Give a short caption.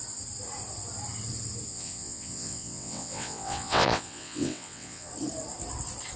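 Crickets chirring steadily in two high-pitched bands.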